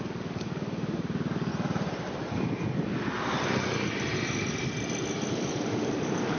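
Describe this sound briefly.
A motor vehicle passing by.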